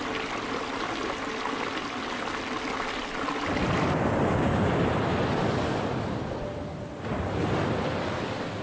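Shallow water splashing, then from about three seconds in, ocean surf washing onto a sandy beach in slow swells.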